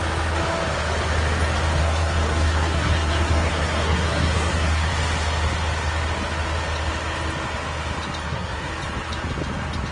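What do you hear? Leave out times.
Massey Ferguson 6480 tractor's six-cylinder diesel engine running steadily under load while pulling a laser land-leveling scraper through tilled soil.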